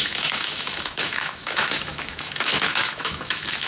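Clear plastic protective film being peeled back off the sticky glue of a diamond painting canvas, crinkling and crackling unevenly, with the loudest crackle about two and a half seconds in.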